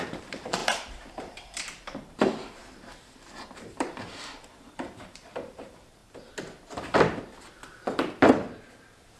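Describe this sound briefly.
Volkswagen Beetle door trim panel being hung on the door and pressed into place: an irregular string of knocks, clicks and scraping of the panel against the door.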